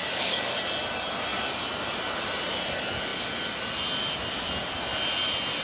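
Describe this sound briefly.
Boeing 737-200's Pratt & Whitney JT8D turbofan engines running at taxi power as the jet rolls slowly toward the listener: a steady high whine over a jet hiss.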